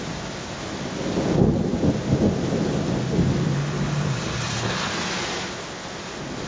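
Thunderstorm: thunder rumbling over steady rain, the rumble swelling about one and a half seconds in.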